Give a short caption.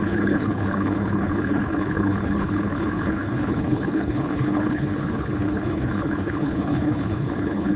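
Mini lathe running steadily while an M16 tap turning in the chuck hobs worm-gear teeth into an aluminium dural blank, which the tap drives round on its free arbor. A constant motor and gear-train hum with several steady tones, mixed with the cutting noise of the tap in the aluminium.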